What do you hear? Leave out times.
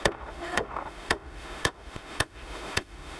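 Rough-sawn wooden floor planks struck over and over with a steel hand tool.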